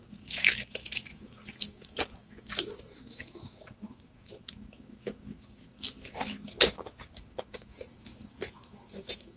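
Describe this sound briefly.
Close-up eating sounds of a man biting and chewing fried chicken: quiet, irregular crisp crunches of the fried crust and wet mouth clicks, with a few louder crunching bites.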